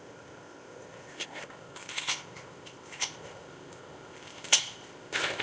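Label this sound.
plastic bag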